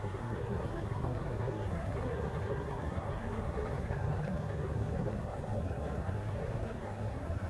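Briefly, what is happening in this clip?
Steady rushing and gurgling of river water moving along a shelf of ice at the bank, with a low rumble underneath and small irregular swells in level.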